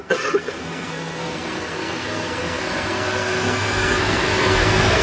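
A rushing noise that swells steadily louder for about four seconds and then cuts off abruptly, with a short burst of voice just before it builds.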